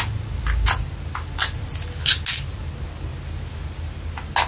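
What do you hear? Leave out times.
Metallic glitter slime being squeezed, stretched and poked by fingers, giving irregular sharp sticky clicks and pops, a dozen or more scattered throughout, over a faint steady low hum.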